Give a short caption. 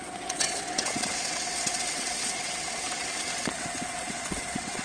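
Coleman propane camp stove burner running with a steady hiss while cod fries in the pan, sizzling. A few light clicks and knocks of a pot and can being handled.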